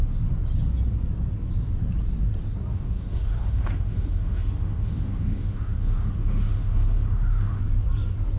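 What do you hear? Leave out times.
Outdoor pond-side ambience: a steady high-pitched insect drone over a low rumble.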